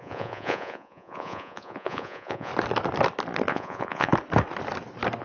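Paper gift bag rustling and crinkling as it is handled and pulled open at its sealed top, with many short crackles.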